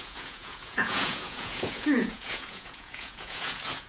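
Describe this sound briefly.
Clear plastic packaging bag crinkling and rustling as it is handled and worked open, in quick irregular crackles.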